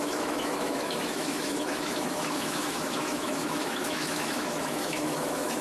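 Handheld shower wand spraying a steady stream of water over a cat in a bathtub, an even hiss of running water.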